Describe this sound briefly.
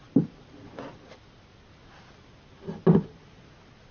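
A glass perfume bottle and cardboard perfume boxes are handled and set down on a tabletop. The sound is scattered knocks and taps.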